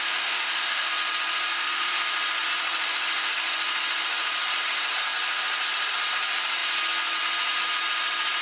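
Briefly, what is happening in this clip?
Metal lathe taking a turning cut on a welded-up steel PTO gear shaft: a few clicks.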